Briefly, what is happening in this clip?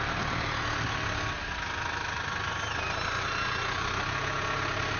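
Engine driving a MOLE tree transplanter, running steadily under work, its note dropping and rising a few times.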